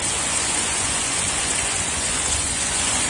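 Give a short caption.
Heavy unseasonal rain pouring steadily onto a waterlogged field.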